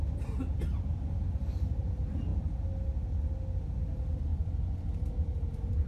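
Cabin of a MAZ-105 city bus under way: a steady low rumble of the engine and road noise, with a faint steady hum above it and a few light rattles about half a second in.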